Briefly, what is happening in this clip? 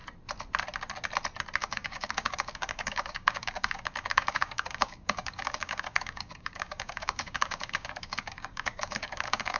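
Continuous fast typing on tactile mechanical keyboards. First comes a beige vintage Apple keyboard.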